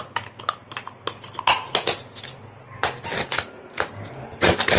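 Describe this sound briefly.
Manual hand chopper working a load of onion.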